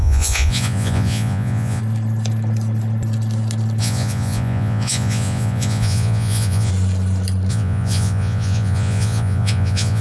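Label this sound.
tripod handling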